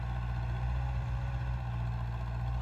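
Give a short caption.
Diesel engine of a small crawler bulldozer running steadily while pushing soil.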